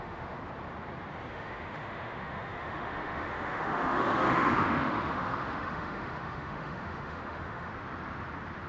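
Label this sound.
car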